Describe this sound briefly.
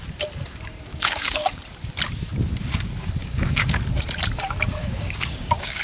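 Hands churning wet mud and muddy water in a shallow hole: repeated sloshing, splashing and squelching with trickling water.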